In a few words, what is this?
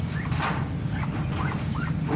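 chicken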